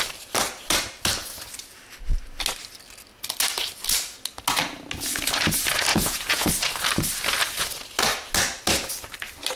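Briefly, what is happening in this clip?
Desk stapler worked again and again, sharp clacks and crunches of staples driven through paper, with a dull thump now and then.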